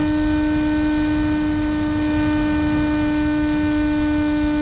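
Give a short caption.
Model airplane's motor and propeller running at a steady high whine during takeoff and climb.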